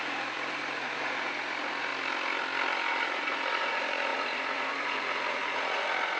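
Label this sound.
power tool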